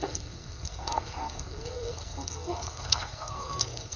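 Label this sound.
chicken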